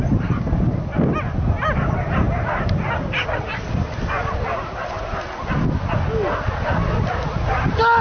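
Hunting dogs barking and yelping on a wild boar chase, in short scattered calls, with people's voices and shouts mixed in.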